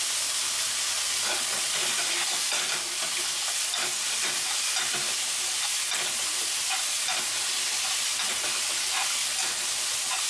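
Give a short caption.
Sliced bitter melon and pork sizzling steadily in a frying pan as they are stir-fried, a wooden spatula scraping and tapping against the pan over and over.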